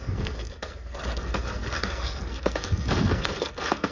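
Plastic packets of hair beads crinkling and rustling as they are handled, with scattered clicks and one sharp click near the end.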